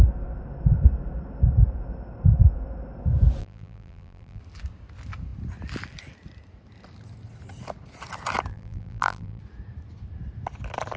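Cordless rotary hammer drilling into asphalt, its motor running in surges a little under a second apart, then stopping about three seconds in. After that come scattered scrapes and clicks as a plastic in-ground parking sensor is pushed into the drilled hole.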